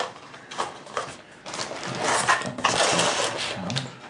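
Small cardboard lure boxes and plastic-packaged soft lures being handled: a few light clicks, then a stretch of rustling, rattling and knocks as the boxes are opened and set down on the table.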